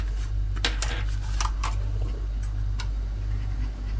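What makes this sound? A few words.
handling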